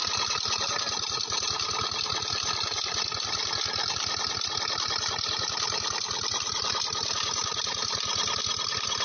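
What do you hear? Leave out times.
Old stationary diesel engine running steadily under load, driving a water pump through a long flat belt, with an even, fast beat.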